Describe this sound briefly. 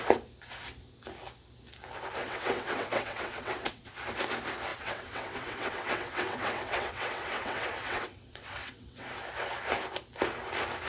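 Two-band badger shaving brush working lather onto two days' stubble.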